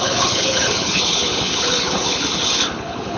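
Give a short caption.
Homemade engine-driven circular saw (gergaji srekel) ripping a teak log.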